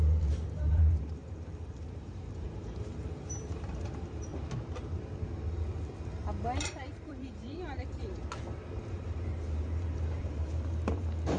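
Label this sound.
engine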